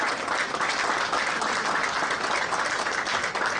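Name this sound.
applause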